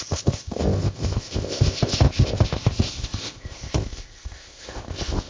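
Irregular knocks, scrapes and rubbing: handling noise of a hand-held camera and footsteps in rubber boots on soil among plants.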